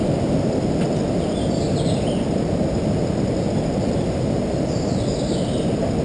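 Steady low rumble of outdoor background noise, with faint high chirps from small birds twice, about one and a half seconds in and again near the end.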